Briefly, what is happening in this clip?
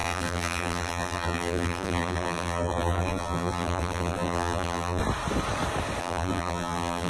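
Wind buffeting the microphone in uneven gusts over a steady low rumble.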